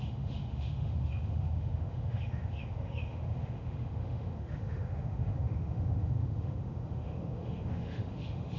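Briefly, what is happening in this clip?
Birds calling outdoors in several runs of quick, short, high notes.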